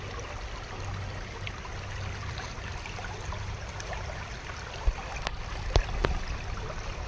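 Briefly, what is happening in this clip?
Shallow mountain stream running steadily over stones, with a few sharp clicks scattered through it.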